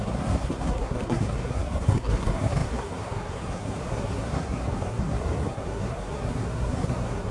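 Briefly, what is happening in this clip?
Wind buffeting the microphone at road speed over a Triumph Explorer's three-cylinder engine pulling steadily underneath.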